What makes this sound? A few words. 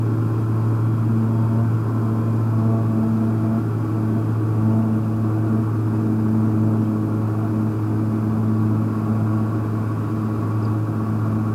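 motor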